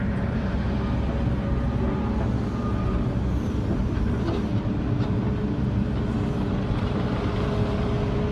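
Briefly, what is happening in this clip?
Case 145D zero-swing excavator's diesel engine running steadily, heard from inside its cab, with the hydraulics whining and changing pitch as the boom swings and the bucket dumps.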